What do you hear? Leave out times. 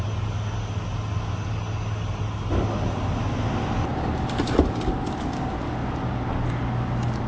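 Steady road traffic noise with a constant low engine hum under it.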